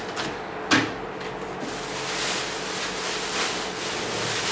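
Clear plastic bag and bubble wrap crinkling as they are handled and pulled off a boxed motor, with a sharp knock about a second in.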